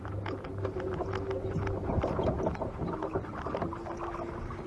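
Bow-mounted electric trolling motor humming steadily, its pitch shifting a few times as it is steered, with many light clicks and taps mixed in.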